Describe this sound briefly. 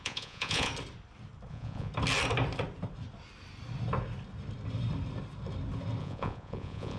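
Socket ratchet clicking and metal clanking as the fuel tank's mounting bolts are worked loose from under the truck.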